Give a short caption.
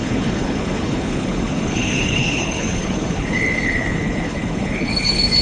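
A train running slowly over the rails with a steady low rumble.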